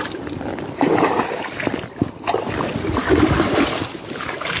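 A hooked pike thrashing in shallow water at the bank, with irregular splashes as it is brought to the landing net.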